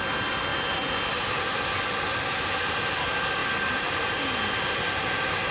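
Boeing 777-300ER's GE90-115B turbofan engines running at low taxiing power as the airliner rolls slowly on the ground: a steady rush of jet noise with a thin high whine held on one pitch, growing slightly louder near the end.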